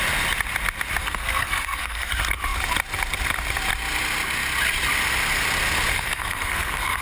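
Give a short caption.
Racing kart engine running hard on track, heard from a helmet-mounted GoPro with a loud rush of wind and rough buffeting over the microphone.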